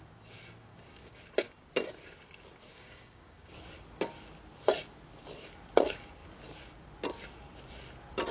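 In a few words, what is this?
wok stirring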